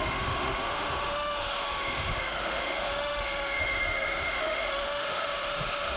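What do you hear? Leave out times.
Milwaukee M18 Fuel cordless chainsaw, its brushless electric motor running steadily with a high whine as the chain cuts through a large log.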